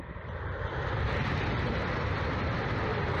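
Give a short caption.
Talgo 350 high-speed trains passing at speed: a loud rushing noise with a low rumble.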